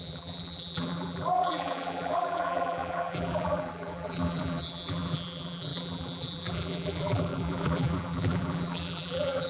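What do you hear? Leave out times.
A basketball bouncing again and again on a hardwood gym floor during play, mixed with players' shouts and calls. Everything echoes in a large hall.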